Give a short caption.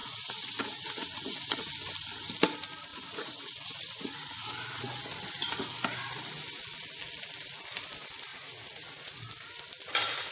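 Lemongrass, garlic, shallot and ginger sizzling in hot oil in a stainless steel pot as they are stirred, with occasional sharp knocks.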